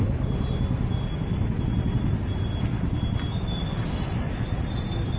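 Steady street traffic noise, a dense low rumble of passing vehicles.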